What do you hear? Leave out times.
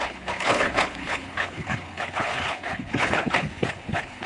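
Epson L550 inkjet printer printing: the print-head carriage shuttles back and forth in a quick, regular rhythm of mechanical passes.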